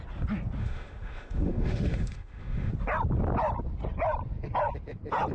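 Small dog barking in about five short yaps, roughly half a second apart, in the second half, over a low rumble.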